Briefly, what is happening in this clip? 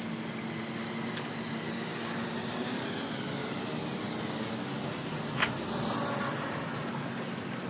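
Vehicle engines running on a flooded road, with a steady hum and engine pitches gliding as traffic moves, over a hiss of water.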